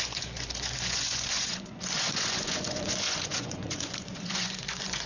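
A clear plastic bag full of small plastic packets of diamond painting drills crinkling and crackling unevenly as hands press and shuffle through it.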